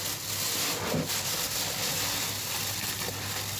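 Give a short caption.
Tap water running and splashing.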